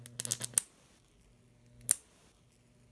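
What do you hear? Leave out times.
Electric arc of a homemade Jacob's ladder, driven by a MOSFET high-voltage driver, striking between two copper wire electrodes.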